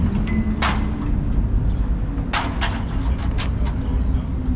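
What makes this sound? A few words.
ladder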